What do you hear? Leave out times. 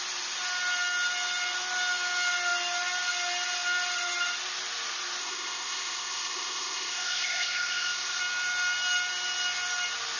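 Electric plunge router running at full speed and cutting round the curved end of a laminate worktop along a template, in a first pass about 20 mm deep, half the 40 mm worktop. A steady high whine with the hiss of the cut, its tone shifting slightly now and then as the bit works through the board.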